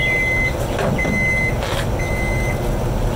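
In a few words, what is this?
microwave oven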